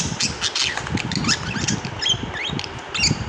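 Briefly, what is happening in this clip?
Budgerigar chattering: a fast, unbroken run of short chirps, clicks and harsh squawky notes, many of them quick sliding whistles.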